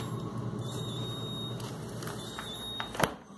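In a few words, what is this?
refrigerator alarm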